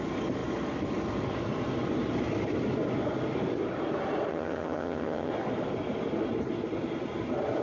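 Motorized rail car (motorrodillo) running along the track: a steady rolling and engine rumble, with occasional sharp clicks.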